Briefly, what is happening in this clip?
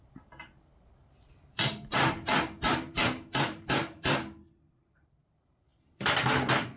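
Hammer blows on a steel punch driven into a motorcycle frame's steering-stem lock.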